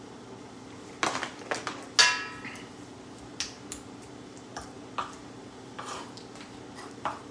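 Scattered light clicks and taps as a black-pepper shaker and a utensil are handled over salmon fillets on a wooden cutting board. A faint steady hum runs underneath.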